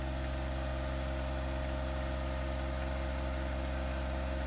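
John Deere 1025R sub-compact tractor's three-cylinder diesel engine running at a steady, unchanging speed.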